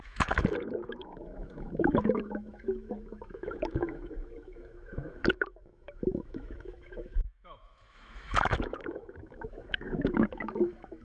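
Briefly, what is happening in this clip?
Swimmers splashing in a pool, with muffled gurgling and bubbling as the camera goes underwater. The splashes come in irregular bursts.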